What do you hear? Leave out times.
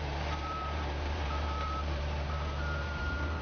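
Diesel engine of a small CAT tandem asphalt roller running steadily as it compacts a fresh asphalt patch, its note changing several times as it works back and forth.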